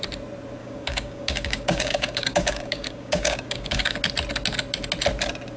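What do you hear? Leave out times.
Typing on a computer keyboard: runs of quick keystrokes with a few short pauses, over a faint steady hum.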